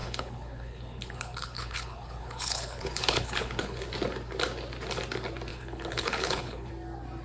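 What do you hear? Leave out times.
Potato chip bag crinkling in irregular bursts as a hand reaches in, with chips crunched and chewed between the rustles. A steady low hum runs underneath.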